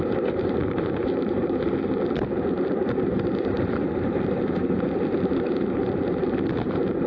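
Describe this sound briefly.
Steady rush of wind and tyre noise from a road bike riding in a group at about 40 km/h, with a few short sharp clicks now and then.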